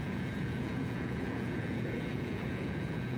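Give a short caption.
Freight train of open gondola wagons rolling past at close range: a steady rumble of steel wheels on rail.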